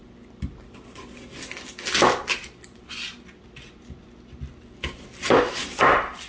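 Chef's knife cutting through an onion and knocking on a thin plastic cutting board: a few sharp, irregular knocks of the blade on the board, the loudest near the end.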